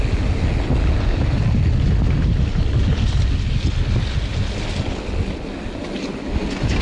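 Wind buffeting the camera microphone and the rumble of a mountain bike rolling fast over a dirt singletrack, with a cluster of sharp rattles from the bike near the end.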